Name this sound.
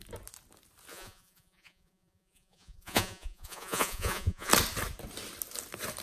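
slime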